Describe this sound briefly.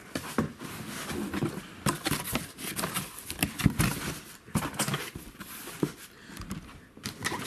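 A cardboard shipping box being opened by hand: the packing tape is ripped off and the flaps are pulled back. It makes a run of irregular crackling rips, scrapes and rustles.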